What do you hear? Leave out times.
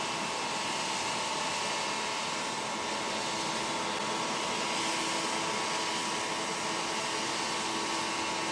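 Boeing 777-200ER's General Electric GE90 jet engines on the landing roll.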